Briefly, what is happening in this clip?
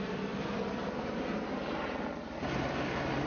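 Helicopter flying overhead, an AS350-type single-turbine machine.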